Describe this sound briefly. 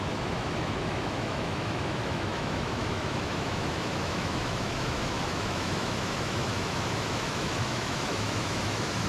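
Spruce Flats Falls, a multi-tiered mountain waterfall, with water rushing over rocks in a steady, even, full-range rush that does not let up.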